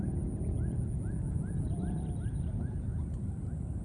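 Baby macaques giving short squeaky cries that rise and fall, about two or three a second, over a steady low rumble.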